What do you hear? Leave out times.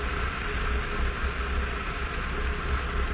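Motorcycle engine running at a steady road speed, recorded from a helmet camera, with wind rumbling on the microphone as the loudest part. The sound holds steady throughout, with no gear changes or revving.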